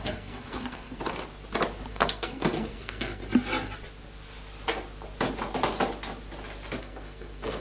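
Irregular knocks and clicks of kitchen utensils and dishes being handled while food is prepared.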